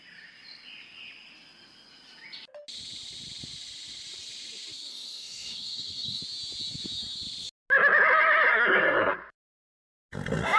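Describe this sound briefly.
A string of different animal calls edited one after another, each clip cutting off abruptly, with short silences between them.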